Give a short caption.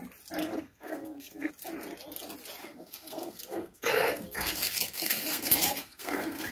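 Poodle puppies vocalizing as they wrestle in play.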